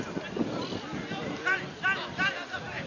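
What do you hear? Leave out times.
Overlapping shouts and calls from rugby players and spectators during open play.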